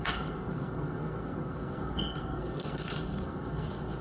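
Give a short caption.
Soft, wet handling sounds of a softened rice paper wrapper being smoothed flat on a wooden cutting board and lettuce being laid on it with gloved hands, over a steady low hum.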